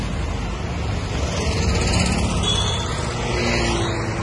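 Road traffic: a steady rumble of passing vehicles' engines and tyres, swelling slightly about one and a half seconds in and again near the end.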